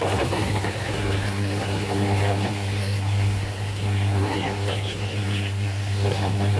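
A steady low hum, with scattered short high bird calls over it.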